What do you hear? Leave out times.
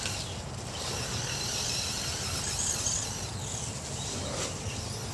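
RC truck's Castle brushless motor whining at high pitch as the truck speeds around on dirt and grass, swelling and fading with the throttle, with its tyres scrabbling over the ground.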